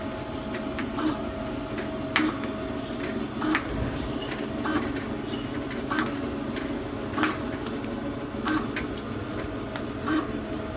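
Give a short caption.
AP100 automatic labeling machine with an L261 feeder running: a steady motor hum and whir.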